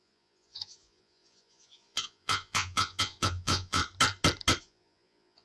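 A small jar held upside down and tapped about ten times in quick succession, roughly four taps a second, to knock the last loose crushed glass out of it, with one click about a second before.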